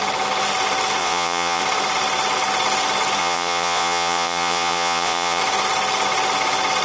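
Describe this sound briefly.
Film projector running.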